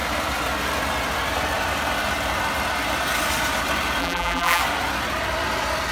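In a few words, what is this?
welding torch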